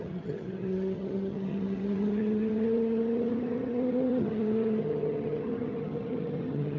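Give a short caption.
KTM X-Bow GT2's Audi 2.5-litre turbocharged five-cylinder engine at full throttle.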